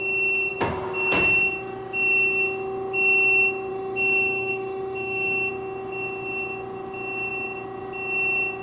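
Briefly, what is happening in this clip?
Steady hum of the JMT WL-460DSAR double miter band saw's running machinery.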